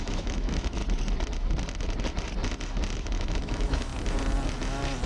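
Insect-like buzzing that wavers up and down in pitch, growing clearer over the last second or so, above a steady low rumble and a dense crackle of ticks.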